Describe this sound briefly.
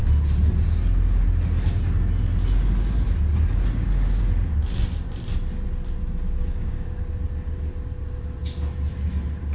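Bus running along the road: a steady engine and road rumble with a pulsing low throb and scattered short clicks and rattles.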